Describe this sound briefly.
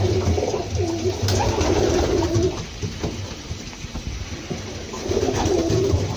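Several domestic fancy pigeons cooing, their low wavering coos overlapping almost without pause, with a few sharp clicks scattered among them.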